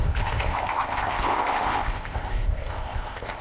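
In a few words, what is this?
water splashing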